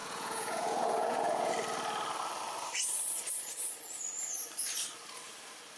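Long-tailed macaques squealing shrilly for about two seconds, starting about two and a half seconds in, during a chase; a rougher, lower sound swells before it, about half a second in.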